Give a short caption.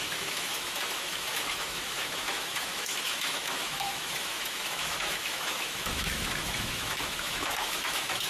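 Steady heavy rain with many sharp individual drop hits.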